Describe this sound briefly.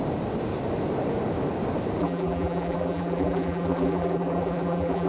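Steady wind rush and running noise of a Suzuki GSX650F motorcycle riding at an even speed, its inline-four engine running under the wind on the microphone.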